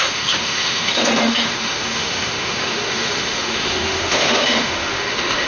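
A steel spoon stirs tomato-onion masala frying in oil in a metal kadai. There is a steady sizzle, with a few short scrapes and knocks of the spoon against the pan early on and one louder clatter about four seconds in.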